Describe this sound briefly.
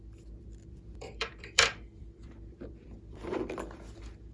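Hands handling plastic toys and tubes: a few sharp clicks and taps.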